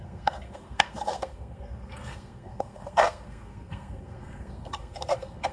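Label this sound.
handling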